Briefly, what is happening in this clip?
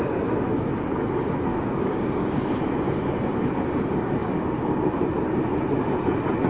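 NSW 36 class steam locomotive 3642 and its excursion carriages running steadily along the line: a continuous rumble of wheels on rail, with a few sharp clicks.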